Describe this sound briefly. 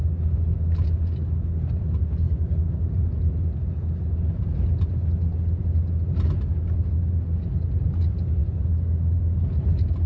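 Car driving on a gravel dirt road, heard from inside the cabin: a steady low rumble of tyres and engine, with scattered light clicks and rattles.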